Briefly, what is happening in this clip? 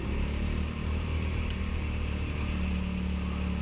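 Go-kart engine running hard under load, its pitch falling and climbing again several times as the kart slows and speeds up around the track.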